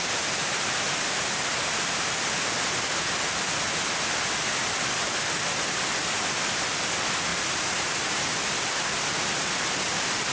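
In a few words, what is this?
stream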